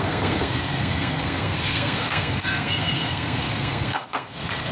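Fish frying in hot oil: a steady sizzling hiss with a few light clicks and clatters, cutting out briefly about three and a half seconds in.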